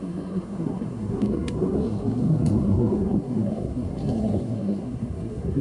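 Thunder from a supercell storm: a low rolling rumble that swells to its loudest one and a half to two and a half seconds in, then slowly eases off, with a few sharp ticks over it.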